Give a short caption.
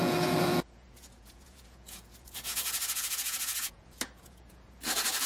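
Bandsaw running and cutting a strip of thin steel saw blade, a steady machine hum with a hissing cut that grows louder while the blade bites into the steel.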